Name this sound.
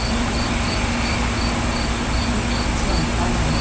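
cricket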